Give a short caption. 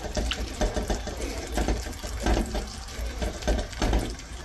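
Shrimp sizzling faintly in butter, onion and white wine in a ceramic-coated frying pan, with irregular small pops. A spatula scrapes and taps against the pan, a few taps louder than the rest, as the shrimp are pushed into one layer.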